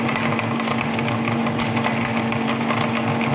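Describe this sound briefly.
Electric blender running at a steady pitch, blending jaggery, mint and lemon with water into a frothy drink.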